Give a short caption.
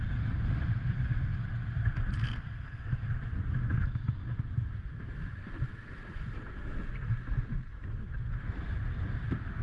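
Wind buffeting the action camera's microphone over the rush and slap of water under a windsurf board sailing fast in gusty wind, with a steady high whine throughout.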